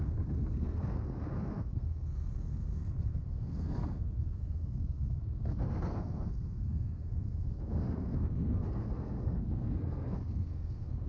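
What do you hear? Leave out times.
Wind buffeting an action camera's microphone on a moving motor scooter: a heavy, steady low rumble with irregular gusts, the scooter's engine and road noise running beneath it.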